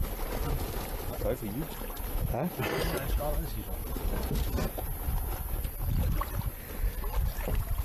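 A few brief, faint snatches of men's voices over a steady low rumble.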